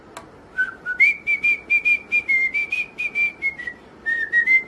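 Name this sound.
parrot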